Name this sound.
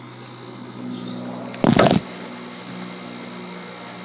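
motorcycle kickstart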